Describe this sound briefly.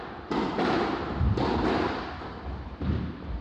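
Squash rally: the rubber ball is struck by rackets and smacks against the court walls again and again, each hit echoing in the enclosed court.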